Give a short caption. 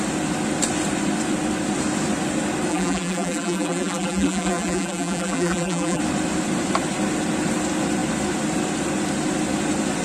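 Chicken wing and potato curry simmering in a frying pan.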